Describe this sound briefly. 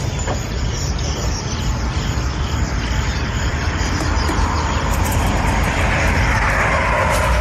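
A road vehicle passing by.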